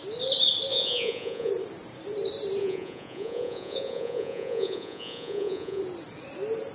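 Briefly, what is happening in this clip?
Birds singing.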